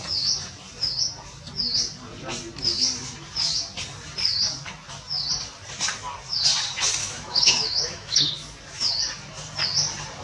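A bird calling over and over: short, high chirps repeated steadily, about one every two-thirds of a second.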